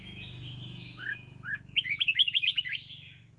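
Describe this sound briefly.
Red-whiskered bulbul singing.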